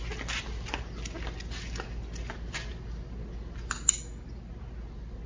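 Footsteps on a concrete driveway, a person walking with a dog at heel, as a run of short even steps that stop about three seconds in. About four seconds in come two sharp clicks close together, the loudest sounds here.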